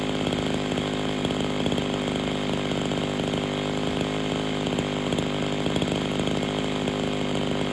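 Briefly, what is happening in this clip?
Ported Homelite Super XL Auto two-stroke chainsaw cutting through a block of firewood, revving up and down at full throttle.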